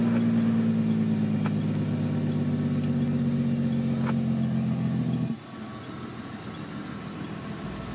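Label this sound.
truck engine brake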